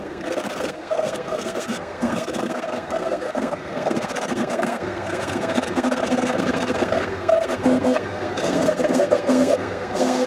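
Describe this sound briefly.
Spindle gouge cutting a small spindle of dark wood on a wood lathe: a continuous scratchy, rasping cut of the tool edge on the spinning wood.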